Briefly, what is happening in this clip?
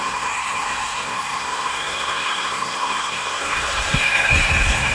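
Handheld electric drill with a rod bit stirring a bucket of homemade liquid dish soap, its motor whining steadily.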